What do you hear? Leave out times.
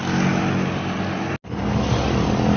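Road traffic.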